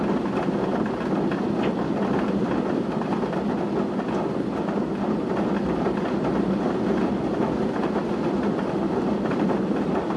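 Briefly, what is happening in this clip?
Heavy, wind-driven rain pouring steadily in a downpour, a dense even hiss and rumble without let-up.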